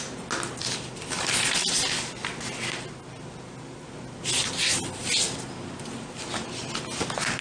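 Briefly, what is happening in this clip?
A sheet of origami paper being folded and creased by hand. There are bursts of rustling and sharp swipes as the fingers press the folds flat, with short quieter gaps between them.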